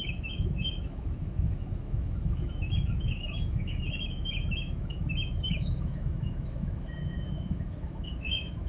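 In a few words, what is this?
birds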